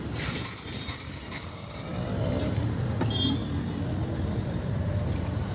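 A sharp hiss of gas lasting about two seconds as a soda bottle is charged with carbonated water at a CO2 cylinder filling rig. Fizzy soda is then poured from the bottle into glasses, over a steady rumble of street traffic.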